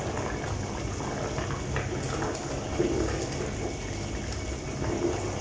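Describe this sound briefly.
A pot of fumbwa stew, thick with peanut butter, bubbling at a boil while it is stirred with a wooden spatula, with a few faint knocks of the spatula against the aluminium pot.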